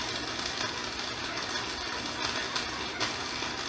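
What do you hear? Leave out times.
Electric arc welding: a steady crackling sizzle from the welding arc.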